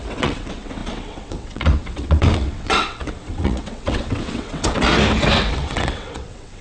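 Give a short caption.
Knocks, clunks and rustling as a person gets into a car's driver seat and takes hold of the floor gear shifter.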